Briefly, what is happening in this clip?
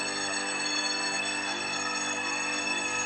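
HO scale model bascule bridge in operation. A steady electric sound made of several held tones starts suddenly as the bridge is triggered and holds even while the span lifts.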